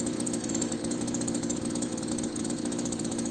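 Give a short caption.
Two-stroke petrol chainsaw engine idling steadily, chain not cutting.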